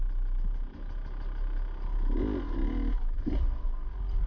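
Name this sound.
dirt bike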